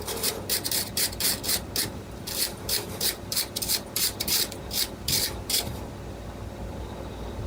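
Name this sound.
gun cleaning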